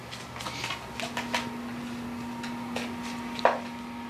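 Soft knocks and taps of a person getting up from a kneeling lunge beside a chair and stepping on an exercise mat, the loudest tap about three and a half seconds in. A steady low hum comes in about a second in and runs under them.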